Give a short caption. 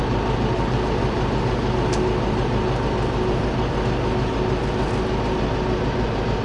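Engine of a truck-mounted aerial work platform running steadily. Its tone and level shift abruptly a few times.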